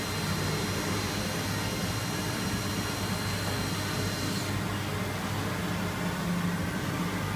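Tornos Deco 2000/10 CNC sliding head lathe running through its machining cycle, a steady low hum under a high whine from the machine. The whine stops suddenly about four and a half seconds in while the hum carries on.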